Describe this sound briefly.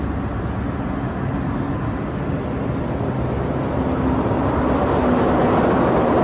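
A bus passing by: its engine runs steadily.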